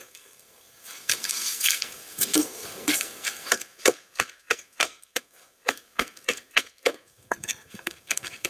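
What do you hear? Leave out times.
Axe chopping wood.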